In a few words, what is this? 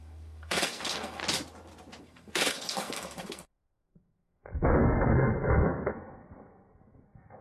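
light bulb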